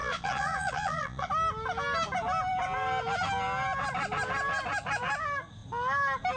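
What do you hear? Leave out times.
A flock of Canada geese honking continuously, many calls overlapping into a dense chorus.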